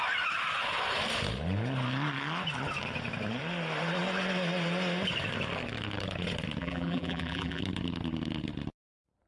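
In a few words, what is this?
rally car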